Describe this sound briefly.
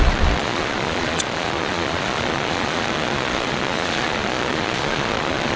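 Wind buffeting the microphone in low gusts.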